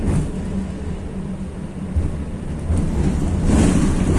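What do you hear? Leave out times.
Running noise inside a 71-623-02 (KTM-23) tram rolling along the track.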